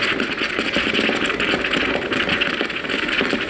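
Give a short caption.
Plasma electrode discharging in a glass of water: a steady electrical buzz with dense fine crackling, the sound of the underwater plasma discharge demonstrated as a hydrogen plasma boiler's heating principle.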